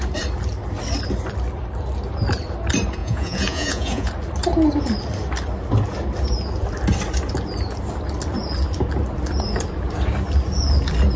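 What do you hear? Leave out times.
A person eating rice and curry with their hands, close to the microphone: chewing and lip-smacking with many small wet mouth clicks.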